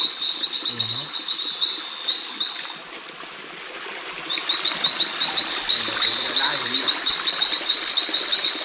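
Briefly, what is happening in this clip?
A small animal's night call.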